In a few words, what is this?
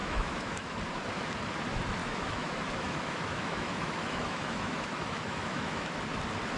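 water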